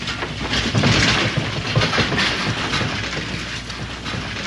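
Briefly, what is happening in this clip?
Busy street ambience: a dense, crackling clatter with many small knocks.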